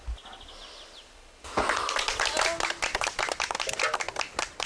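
A short, faint bird trill, then from about two seconds in a group of people clapping briskly, with voices mixed in.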